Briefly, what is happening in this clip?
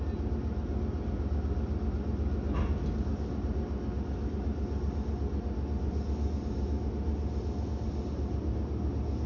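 Meitetsu 5000 series electric train heard from inside the car: a steady low rumble and hum.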